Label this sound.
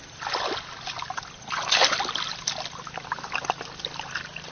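water splashing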